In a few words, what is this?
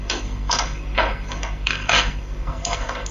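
makeup handling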